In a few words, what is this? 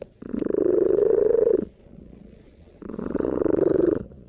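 cat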